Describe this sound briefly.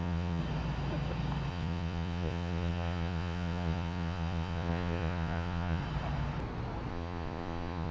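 Steady low hum of an idling vehicle engine over road traffic noise, with indistinct voices in the background.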